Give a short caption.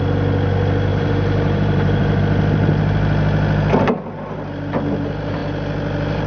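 Bobcat S300 skid steer's Kubota four-cylinder diesel engine running at a steady speed.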